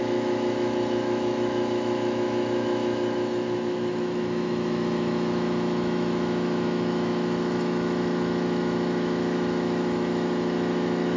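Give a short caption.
1978 OOYA RE2-1300A radial arm drill press running smoothly: a steady hum of its electric motor and gearing.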